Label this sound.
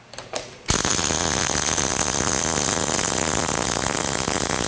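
MIG welder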